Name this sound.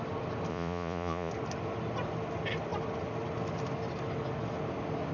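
background hum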